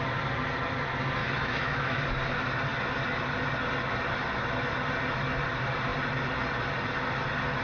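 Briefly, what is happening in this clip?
Television static: a steady hiss of white noise from a TV showing snow on a channel with no signal, with a low hum underneath.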